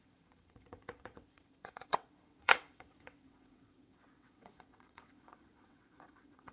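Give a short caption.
Scattered light taps and clicks from inking a clear acrylic stamp with a Versamark ink pad and working a stamp-positioning platform.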